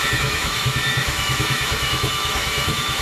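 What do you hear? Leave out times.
Mazda FD RX-7's 13B-REW rotary engine cranking on the starter without catching.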